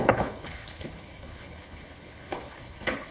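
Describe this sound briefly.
Wooden spoon stirring ground meat and frozen mixed vegetables in a skillet: scattered light knocks and scrapes of the spoon against the pan.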